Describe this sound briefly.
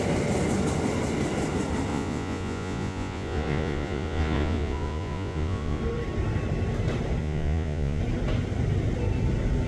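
JR 205 series electric commuter train pulling out, its traction motors whining in several tones that rise steadily in pitch as it picks up speed, over the rumble of wheels on rail.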